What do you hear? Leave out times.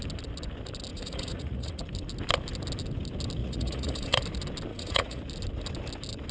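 Mountain bike clattering and rattling down a rough dirt singletrack, with sharp knocks at irregular moments over a steady low rumble of tyres and wind on the microphone.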